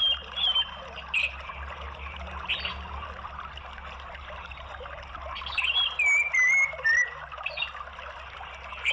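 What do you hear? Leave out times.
Orange-headed thrush calling in bouts: a run of short repeated notes, a falling phrase, and several trilled, chattering phrases, with pauses between. Under it runs a steady rush of flowing water.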